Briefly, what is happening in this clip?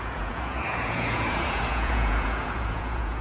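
Street traffic: a car passing on a wet road.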